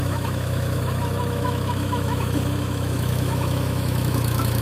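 A New Holland tractor's diesel engine running steadily under load as it reverses a trailer loaded high with sugarcane.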